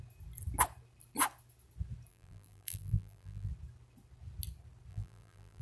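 Two kittens play-fighting on a carpeted cat tree: faint soft thumps throughout, with a few sharp clicks, the loudest two about half a second in and just under one and a half seconds in.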